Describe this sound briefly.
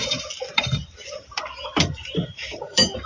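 Scattered metallic clicks and clinks of a combination wrench on a newly fitted oxygen sensor as it is tightened and its wiring is handled.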